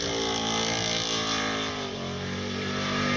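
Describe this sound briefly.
Engine held at high revs during a burnout while the tyres spin in a cloud of smoke. The pitch is steady most of the time, with a few brief dips where the revs fall and climb back.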